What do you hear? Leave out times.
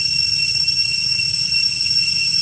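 A steady high-pitched drone of cicadas that holds one pitch with its overtones, over a low rumbling noise.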